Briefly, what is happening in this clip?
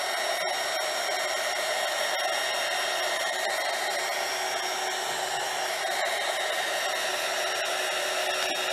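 Small handheld heat gun running steadily, blowing hot air over wet epoxy resin to warm it and make it flow: a continuous rush of air with a constant whine.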